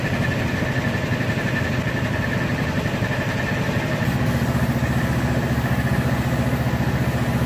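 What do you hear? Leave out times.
Air compressor running steadily: an even, engine-like motor hum with a faint high whine, unchanging throughout.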